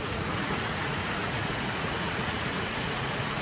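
Small ornamental waterfall tumbling over rocks into a pond: a steady, even rush of falling water that sets in suddenly at the start.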